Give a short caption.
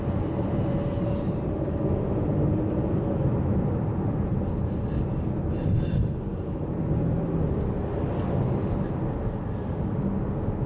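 A car being driven in city traffic, heard from inside the cabin: a steady low rumble of engine and road noise.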